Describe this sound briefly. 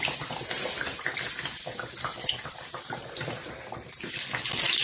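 Fricassé dough rolls frying in hot oil in a pan.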